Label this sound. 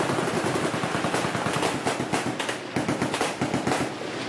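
machine gun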